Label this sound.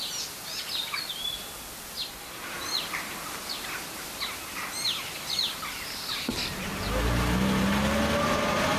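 sports car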